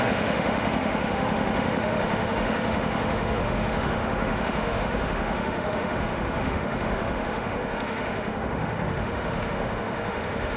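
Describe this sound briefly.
Kubota ZT120 single-cylinder diesel engine of a two-wheel walking tractor running steadily while it plows through deep mud.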